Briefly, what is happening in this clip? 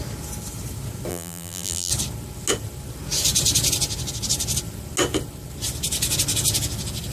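Watercolour brush brushing across textured paper in short scratchy strokes, with several sharp clicks and taps in between.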